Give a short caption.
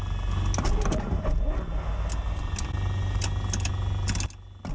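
Piper Cherokee's piston engine starting and running, heard in the cockpit.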